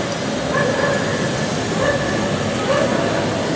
Cra., Bogotá, Colombia - Residential complex park in Suba, Bogota.
Recorded in the park of a residence. Wind sounds, traffic (motors, horns, buses) with construction sound (hammers, construction machinery in locative arrangements) in the background. also sounds of children and dogs.